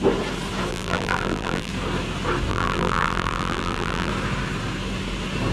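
Self-serve car wash pressure wand spraying rinse water onto a truck's body: a steady hiss of water with a steady low hum underneath.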